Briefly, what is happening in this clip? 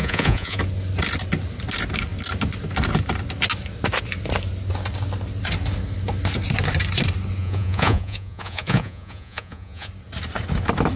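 Phillips screwdriver working screws out of a plastic under-dash trim panel: irregular small clicks, scrapes and rattles.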